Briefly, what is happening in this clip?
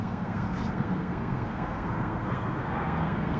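Jet engines of an Airbus A320 airliner flying low overhead on approach: a steady rushing jet noise with a low hum, growing steadily louder as the aircraft nears.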